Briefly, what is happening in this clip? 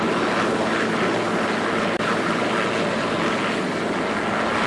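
Sea King helicopter's turbine engines and main rotor running steadily as it flies low over the water and settles onto it, a dense continuous rotor and engine noise with a steady hum.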